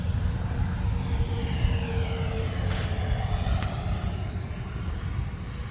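Electric ducted fan of an FMS F-86 Sabre 80mm RC jet whining as the plane flies a pass in a turn. The whine dips in pitch about halfway through and climbs again near the end.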